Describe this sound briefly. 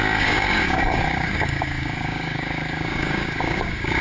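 Dirt bike engine revving up and down through the throttle while riding slowly over a rough trail, with scattered knocks and clatter as the bike jolts over the ground.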